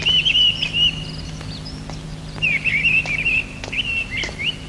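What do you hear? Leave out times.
Birdsong.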